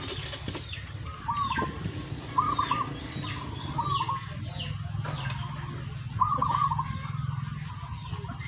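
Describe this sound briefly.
Birds calling: a rapid series of high chirps that fall in pitch.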